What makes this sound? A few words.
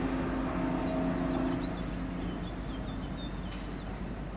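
vehicle engine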